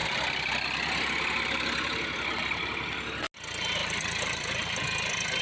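Massey Ferguson tractor's three-cylinder diesel engine running steadily while working the soil. The sound cuts out suddenly for a moment about halfway through, then the engine sound resumes a little quieter.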